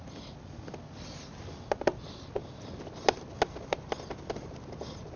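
Small screwdriver pushing and turning a screw through a thin plastic mounting block, giving a string of sharp, irregular clicks from about one and a half seconds in.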